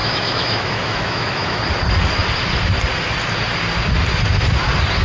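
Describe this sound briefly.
Insects trilling in one steady high note over a soft hiss.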